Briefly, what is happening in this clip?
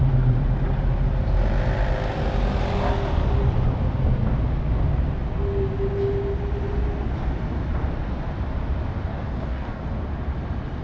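Wuppertal Schwebebahn suspension-railway car running around the turning loop in the rain, a steady low rumble with a faint hum that comes and goes: the wet rails keep the turn much quieter than usual. Road traffic runs underneath.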